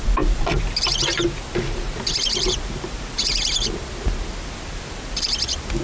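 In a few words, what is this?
barn owl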